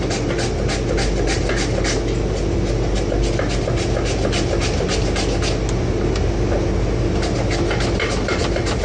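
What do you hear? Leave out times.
A carrot being rasped back and forth over a vegetable slicer's blade, a steady run of quick scraping strokes.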